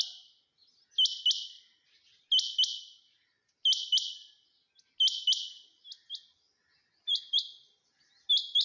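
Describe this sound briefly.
Caged female rain quail calling.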